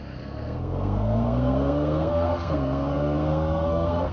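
Bajaj Pulsar NS200's single-cylinder engine at full throttle from a standing launch, its aftermarket exhaust fitted with a dB killer. The engine note climbs steadily in pitch, drops sharply at an upshift about two and a half seconds in, climbs again, and drops at a second upshift near the end.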